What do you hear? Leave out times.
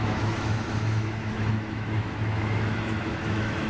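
Double-stack container cars of a CSX freight train rolling past, a steady rumble of steel wheels on the rails.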